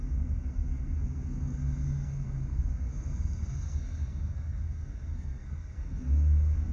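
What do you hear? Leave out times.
Car driving along a town street.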